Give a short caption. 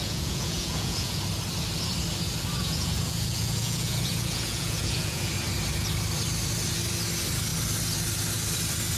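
Steady outdoor background noise: a continuous low rumble of passing road traffic with a soft hiss over it, no single event standing out.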